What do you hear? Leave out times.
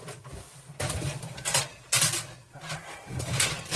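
Irregular metallic clanks and knocks of a stainless steel WinnerWell wood stove and its stovepipe sections being handled and fitted together.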